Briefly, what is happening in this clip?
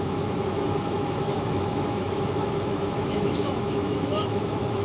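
Siemens/Matra VAL 208 PG rubber-tyred automatic metro pulling away.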